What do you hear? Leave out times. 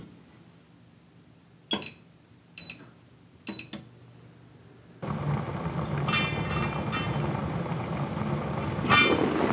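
Cooking sounds in a stainless steel pot. First come light clicks of radish pieces being laid in.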